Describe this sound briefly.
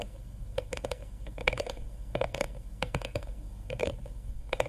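Long acrylic fingernails tapping on a hard black sunglasses case.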